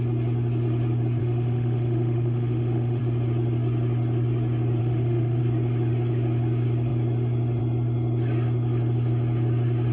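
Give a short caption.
Tormek T8 sharpener running: a steady, even motor hum as its leather honing wheel turns and an axe head's edge is stropped against it.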